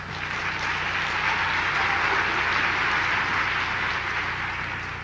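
Audience applauding: a few scattered claps that swell into full applause, then die away near the end.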